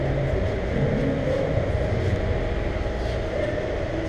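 Steady low background rumble of a busy indoor hall, with faint wavering sounds like distant voices mixed in.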